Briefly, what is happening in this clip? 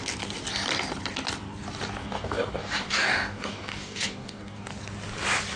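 A baby handling a cardboard jigsaw puzzle board and pieces: scattered soft clicks and scrapes, with wet mouth sounds as she sucks on her fingers.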